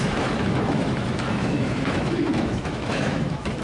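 Congregation milling about: a general hubbub of many low voices and shuffling movement.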